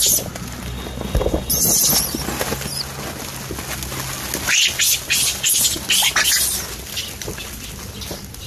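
Rhesus macaques scrambling over a cardboard box of plastic-wrapped biscuit packets: irregular short bursts of crinkling and rustling as packets are grabbed and torn from the box.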